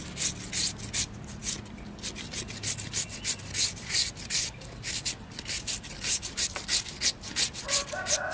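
Raw cassava tuber being grated on a hand-held julienne grater, a sharp rasping scrape on each stroke, about three strokes a second. The grating stops near the end.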